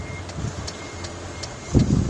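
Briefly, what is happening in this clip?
Truck engine running, heard from inside the cab as a steady low rumble.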